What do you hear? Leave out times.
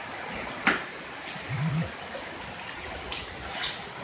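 Heavy rain pouring down: a steady hiss with many sharp splats of drops hitting surfaces.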